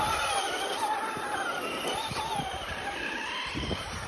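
Electric motors of two toy RC cars whining as they drive, their pitch wavering up and down with the throttle.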